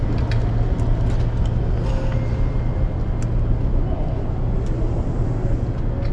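Automated people-mover train at the station platform, a steady low hum and rumble, with scattered light clicks.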